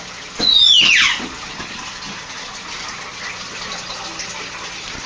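Steady running-water noise from an aquarium filter pump. About a second in, a short high squeal falls quickly in pitch.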